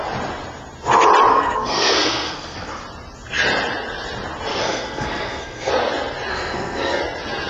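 A man breathing hard after a set of plyometric jumps: heavy, noisy breaths about once a second, the loudest about half a second in, the rest a little fainter.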